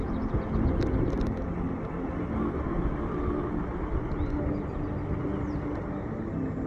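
Electric motor and drivetrain of an Axial Ryft RC rock bouncer whirring as it is driven on sand, the pitch shifting with throttle, over a steady rumble and a few sharp clicks.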